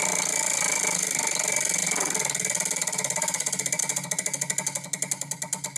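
A spun prize wheel clicking as its pointer flicks past the pegs: the clicks come fast at first and slow steadily as the wheel winds down.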